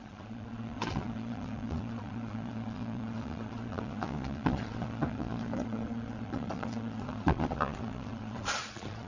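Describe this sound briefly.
Mack MRU garbage truck running its Heil 5000 rear loader's packer.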